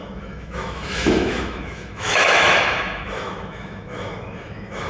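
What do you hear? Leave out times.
A lifter's hard, forceful breaths with each double kettlebell jerk.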